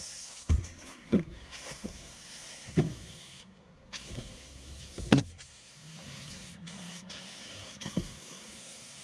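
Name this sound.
spray can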